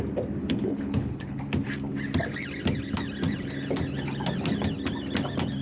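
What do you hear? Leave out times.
Steady low hum of a boat's motor, with water slapping against the hull in frequent sharp knocks.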